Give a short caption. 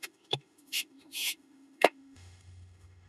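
Scattered light scrapes, clicks and taps.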